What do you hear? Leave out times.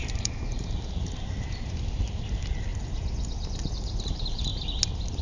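Campfire crackling, with sharp pops scattered through, over a low steady rumble.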